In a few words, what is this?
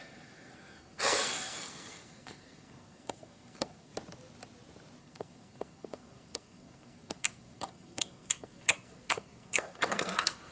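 computer keyboard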